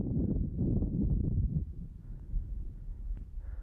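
Wind buffeting the camera microphone in loud, low, irregular gusts that ease off about two seconds in.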